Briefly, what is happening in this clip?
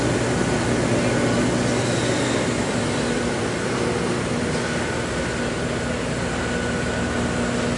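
Cemco 52-inch four-head planer sander running steadily: an even motor hum with a constant rush of air, and a brief click late on.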